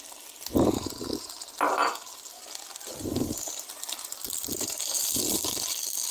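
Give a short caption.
Tomatoes and onions frying in a metal karahi, stirred with a metal ladle.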